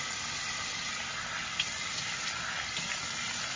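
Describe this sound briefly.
Bathroom sink faucet running steadily into the basin, a continuous hiss of water, with a few small splashes as hands rinse a face.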